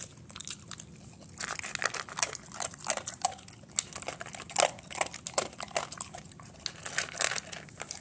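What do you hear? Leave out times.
Dog eating dry kibble from a metal bowl.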